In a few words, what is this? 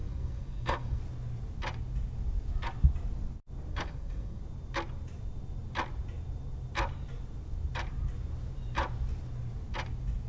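clock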